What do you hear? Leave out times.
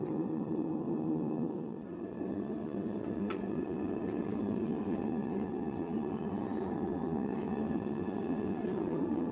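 Propane melting furnace burner running loud and steady while it melts bronze.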